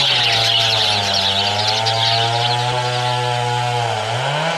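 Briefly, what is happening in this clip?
A chainsaw running.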